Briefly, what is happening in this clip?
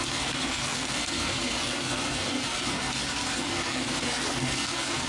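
Bath tap running, a steady stream of water splashing into the tub.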